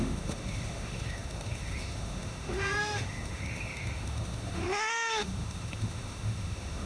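Long-haired tabby-and-white cat meowing twice: a short meow about two and a half seconds in and a longer, louder one about two seconds later, each rising and then falling in pitch.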